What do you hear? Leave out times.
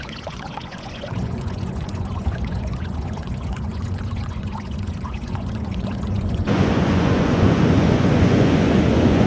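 Outdoor ambience that changes abruptly a few times.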